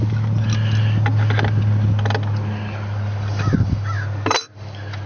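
Crows cawing twice, near the end, over a loud steady low hum that drops in level suddenly with a sharp click, plus a few scattered clicks.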